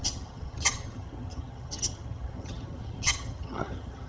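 Light clicks and snaps of a Knafs Lander 2 folding knife's clutch-lock blade being worked open and closed by hand to test its detent and deployment. There are about six short clicks at uneven intervals.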